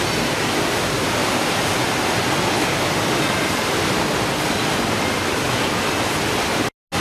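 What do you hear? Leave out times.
Steady, loud din of a shipboard fish-processing line, with machinery and conveyors running and water rushing.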